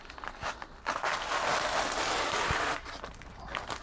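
Protective plastic and paper wrapping being peeled and pulled off an aluminium panel: a crinkling rustle that starts about a second in and lasts about two seconds, with softer crackles around it.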